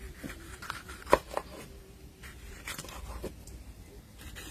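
A kitchen knife cutting scotch bonnet pepper on a cutting board: a few short, sharp taps at irregular intervals, the loudest a little over a second in.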